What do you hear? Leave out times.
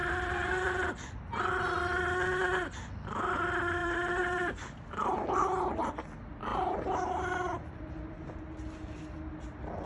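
Chihuahua growling in about six long, high-pitched, drawn-out growls with short breaks between them.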